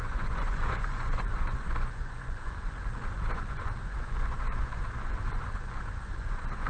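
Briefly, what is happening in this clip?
Car driving slowly on a gravel road, heard from inside the cabin: a steady low engine rumble with an even hiss of tyre and road noise.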